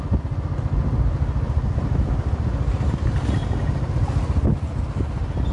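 Motorcycle riding along a road, heard from the pillion seat: a steady low engine rumble mixed with wind noise on the microphone.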